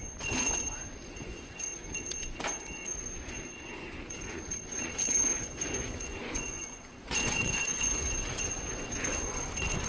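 Mountain bike coasting down a dirt trail: tyres rumbling over dirt and dry leaves, wind on the camera, and the rear hub's freewheel buzzing, with a few knocks from bumps in the trail.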